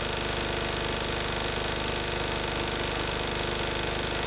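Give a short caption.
1994 Lister Petter AD1 single-cylinder air-cooled diesel engine running steadily at its governed 3000 rpm, driving a Markon 5 kVA alternator. The note stays even, with no change in speed.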